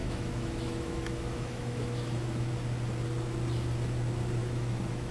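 Steady, loud mechanical drone of running plant machinery, a deep even hum with a few constant higher tones over it.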